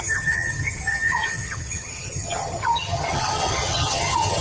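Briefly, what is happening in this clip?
Outdoor bird and insect ambience.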